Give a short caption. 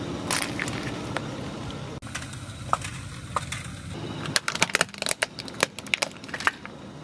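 A car tyre rolling slowly over vegetables on concrete and crushing them, among them a green bell pepper and a cucumber: a series of crunches and sharp cracks.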